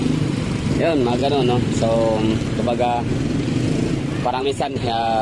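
Motorcycles and motorcycle-sidecar tricycles running in street traffic, a steady low engine hum, with a man talking over it in short bursts.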